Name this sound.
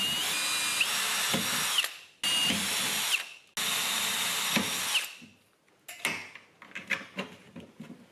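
power drill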